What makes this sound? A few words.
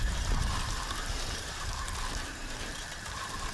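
wind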